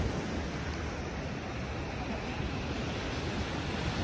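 Steady rushing of strong wind across the microphone, mixed with lake waves breaking on the shore.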